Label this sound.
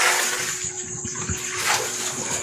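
water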